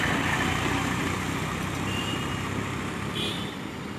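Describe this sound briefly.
Road traffic passing close by: motorcycles and other vehicles going past one after another.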